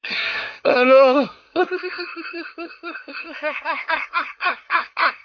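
A person laughing hard: a loud rising-and-falling cry about half a second in, then a long run of short, rhythmic ha-ha pulses that quicken as it goes on.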